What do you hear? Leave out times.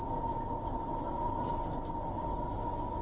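CSR electric multiple unit running, heard from inside the passenger car: a steady rumble of wheels and running gear under the whine of the electric traction drive.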